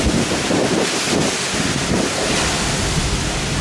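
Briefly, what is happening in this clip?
Wind buffeting the microphone in irregular gusts, over a steady rush of sea water along the side of a moving ferry.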